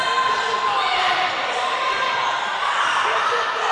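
Basketball game in a gymnasium: a ball being dribbled on the hardwood court over a steady hiss of the hall, with faint voices.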